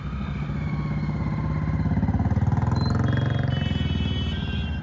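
Motorcycle engine running close by, its firing pulses getting louder toward the middle and then easing off, amid street traffic. A vehicle horn sounds in the second half.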